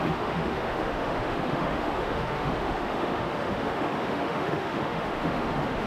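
Fast river current rushing steadily over rocks, an even, unbroken wash of water.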